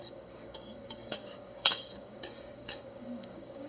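Metal kitchen utensil clinking against bowls while food is mixed and transferred: about seven sharp clinks with a brief ring, the loudest about one and a half seconds in.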